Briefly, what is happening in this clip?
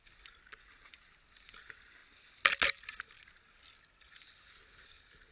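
Kayak paddling: the paddle blades dip and splash in the water in a steady wash, heard close up from the boat.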